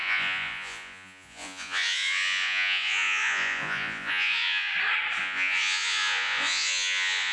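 Two domestic cats fighting, yowling loudly almost without a break, with a short lull about one and a half seconds in.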